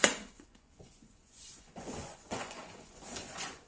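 Groceries being handled and set down on a table: a sharp knock about a quarter second in, then soft rustling and handling of packaging.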